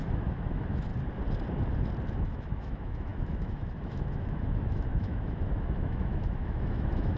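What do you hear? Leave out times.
Wind from a paraglider's airspeed buffeting the camera microphone: a steady, loud low rumbling rush, with scattered light ticks.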